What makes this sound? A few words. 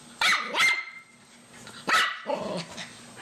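dog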